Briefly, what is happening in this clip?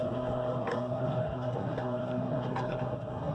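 Yanmar mini excavator's diesel engine running steadily under the cab, with a whine that drops out and returns several times as the hydraulics work. A few sharp clanks come from the chain and the dragged steel I-beam.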